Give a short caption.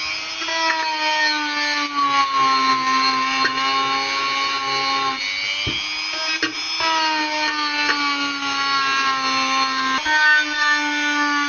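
Cordless rotary tool with a small cylindrical grinding stone, grinding a kerosene stove's metal burner casing.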